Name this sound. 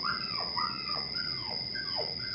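dog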